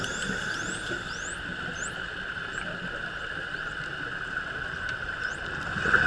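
Bottlenose dolphins whistling underwater: a string of short, rising whistles, with a few sharp clicks near the start, over a steady underwater hum.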